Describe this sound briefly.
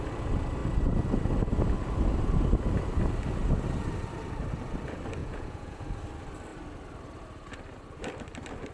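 Motorcycle riding down a loose gravel and dirt road: tyres crunching over stones with the engine running low underneath, and scattered clicks of grit.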